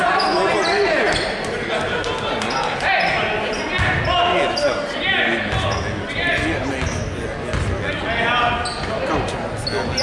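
A basketball bouncing on a gym floor during play, with short high squeaks and a chatter of voices from players and the crowd, in an echoing gymnasium.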